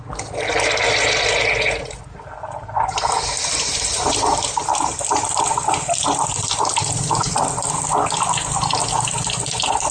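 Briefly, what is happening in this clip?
Water running and splattering from a hose at a tap.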